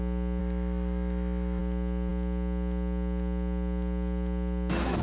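Steady electrical hum with a stack of evenly spaced overtones, with no field sound under it. Outdoor noise and voices cut back in abruptly near the end.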